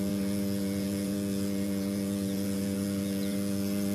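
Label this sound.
sprayer engine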